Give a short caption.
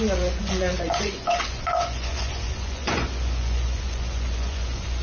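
Chicken roast frying with a light sizzle in a stone-coated nonstick pot. It is stirred with a spoon that scrapes and clicks against the pan several times.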